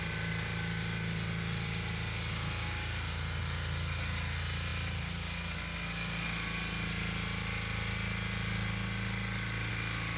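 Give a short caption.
Valpadana walk-behind tiller with its 8 hp, 359 cc Lombardini engine running steadily as it tills the soil.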